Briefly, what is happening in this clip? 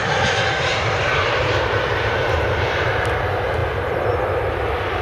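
Airliner engines passing close by: a rumble with a high whine that grows louder.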